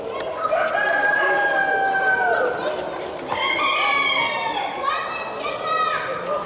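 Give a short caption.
Roosters crowing.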